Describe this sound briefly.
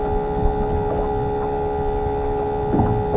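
Steady high whine of the bait tank's pump under the camera, a constant hum over a low rumble.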